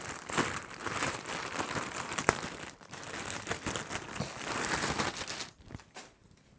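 Clear plastic garment bag crinkling and rustling as a football shirt is pulled out of it, stopping about six seconds in.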